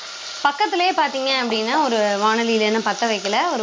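Shallots, chillies and curry leaves sizzling in hot oil in an aluminium pressure cooker, a steady hiss. From about half a second in, a singing voice with long held notes comes in over it and is the loudest sound.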